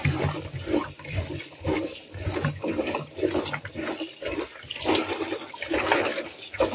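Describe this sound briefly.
Water sloshing and splashing in a plastic bowl as a hand swishes and rubs freshly harvested fingerling potatoes to wash off the soil, in irregular surges.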